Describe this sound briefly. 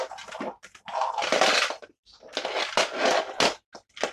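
A child playing with plastic toy figures: a run of short, noisy bursts of clattering and scraping, with a few sharp clicks.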